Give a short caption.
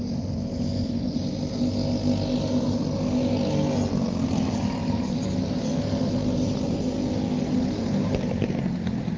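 Karts with Briggs & Stratton LO206 four-stroke single-cylinder engines running on track.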